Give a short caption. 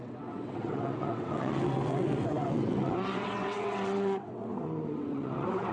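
Several folkrace cars racing on a loose gravel track, their engines revving up and down in pitch as they accelerate and lift through the corners, with tyre noise on the loose surface. The sound breaks off abruptly a few times.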